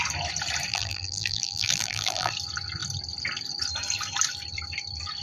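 Water poured in a steady stream from a plastic pitcher into a stainless steel stockpot already holding soy sauce, pork and whole vegetables, splashing as the pot fills.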